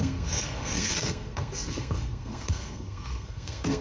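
A cat's fur rubbing against the phone right at the microphone: a scratchy rustling with a few sharp clicks scattered through it.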